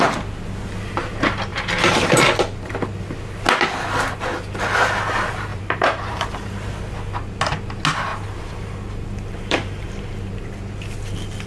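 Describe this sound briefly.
Irregular sharp clicks and short bouts of light plastic clatter from lab items being handled on a bench, over a steady low hum of lab equipment.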